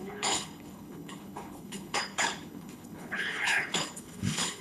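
Domestic cat meowing for its breakfast: one clear, arching meow a little past the middle, with a faint short one near the start. Several sharp clicks and taps fall between them.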